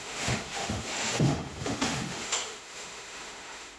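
Black plastic bag rustling and crinkling as it is handled in a cardboard box, with a dull thump about one and a half seconds in. The rustling fades to a quieter crinkle after about three seconds.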